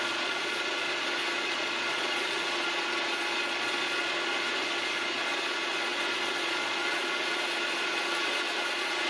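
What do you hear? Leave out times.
Milling machine running steadily with a whine and cutting noise as its cutter works a small part held in a six-jaw chuck on a rotary table.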